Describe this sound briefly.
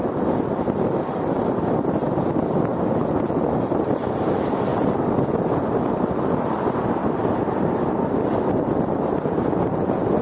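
Steady road noise of a car cruising at highway speed: tyres on concrete pavement and wind, an even noise that holds level throughout.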